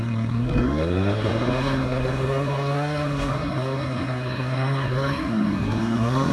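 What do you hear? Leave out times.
Ski-Doo Summit snowmobile's two-stroke engine heard from the rider's seat.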